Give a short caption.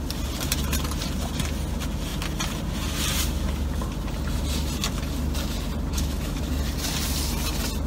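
A person eating a burger.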